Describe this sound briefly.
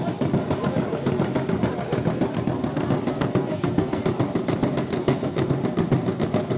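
Large Zulu dance drum beaten in rapid, even beats that keep going without a break.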